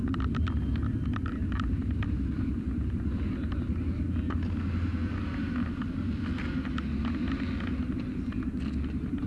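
Motorcycle engine running with a steady low rumble, with scattered short clicks over it.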